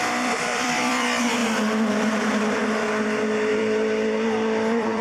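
Peugeot 406 SuperTourisme race car's 2.0-litre engine running at steady, sustained revs, its pitch dipping slightly about one and a half seconds in and then holding, with tyre hiss from the wet road underneath.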